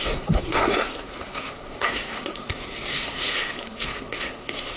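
Spatula scraping thick cake batter out of a mixing bowl into a round metal cake pan, with soft scraping and a few light knocks of bowl and spatula against metal, the sharpest about two seconds in.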